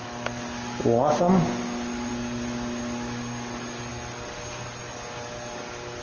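Steady electrical mains hum with several overtones and a faint high-pitched tone above it.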